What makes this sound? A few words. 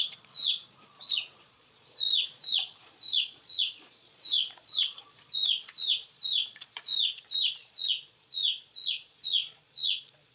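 chick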